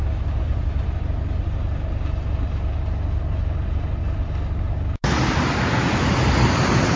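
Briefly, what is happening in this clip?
Steady road-traffic noise.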